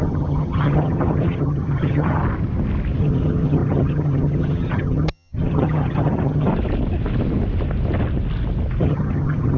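Wind buffeting the camera microphone out on open sea, a loud, steady low rumble with some wash of the water under it. The sound drops out completely for a moment a little past halfway, then resumes unchanged.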